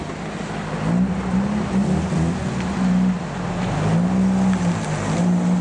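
Car engine revving hard, its note rising and falling again and again, over a steady rushing noise.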